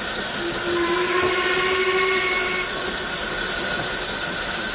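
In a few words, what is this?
steam locomotive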